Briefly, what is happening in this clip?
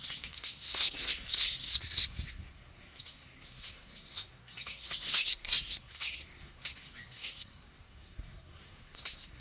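European starlings chattering close by: many short, high chirps and squawks in quick clusters.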